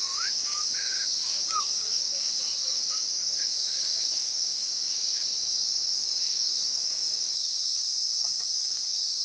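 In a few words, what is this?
insects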